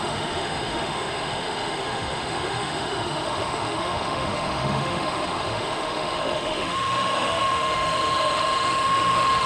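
Car engine idling with the air conditioning switched on, with a steady grinding noise that comes only when the A/C is on. A high steady whine runs through it and gets louder about six and a half seconds in.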